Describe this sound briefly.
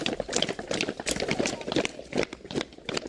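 Footsteps of a large group walking briskly on a paved street: a dense, irregular stream of many shoe strikes.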